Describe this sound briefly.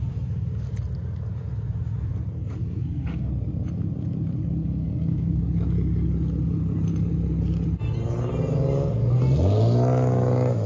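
Nissan 370Z V6 engines under way.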